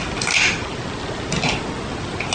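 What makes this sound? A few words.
toy bricks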